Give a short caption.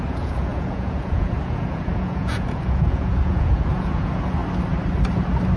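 Scattered clicks and knocks of gloved hands working a vacuum line loose from the top of a car engine's intake, over a steady low rumble.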